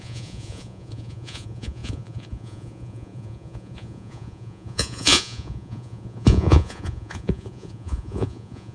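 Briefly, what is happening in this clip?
Butter knife clinking and scraping against a ceramic plate while peanut butter is spread on bread. There are scattered sharp clicks.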